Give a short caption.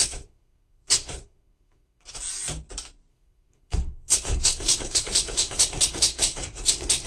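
1940 Royal Signet manual typewriter being typed on.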